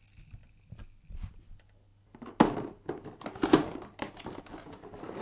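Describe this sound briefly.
Plastic toy parts clicking, knocking and rattling as a bubble lawn mower toy is handled and snapped together.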